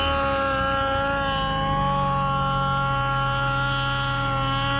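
Ski-Doo snowmobile's two-stroke engine running at steady revs, a constant even-pitched drone that holds without change.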